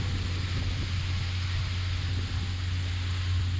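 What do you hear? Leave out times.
Steady low drone of a fishing boat's engine, under the even hiss of water sprayers showering the sea beside the hull.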